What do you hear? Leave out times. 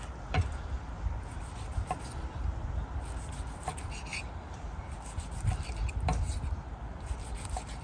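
Knife slicing through a grilled ribeye on a wooden cutting board: soft rubbing and scraping strokes, with scattered sharp knocks of the blade against the board.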